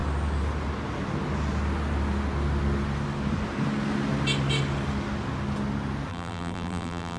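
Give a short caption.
Steady road traffic on a busy multi-lane city road.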